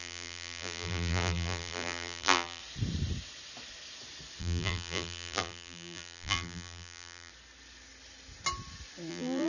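Ribeye steak sizzling as it sears in a hot pan, a steady high hiss, with several sharp clinks and knocks of a utensil against the pan.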